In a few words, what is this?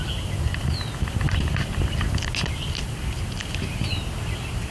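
quail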